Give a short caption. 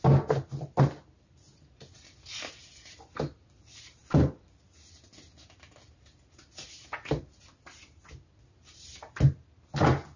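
Paper message cards being handled, shuffled and laid down on a table: scattered short taps and rustles with quiet gaps between.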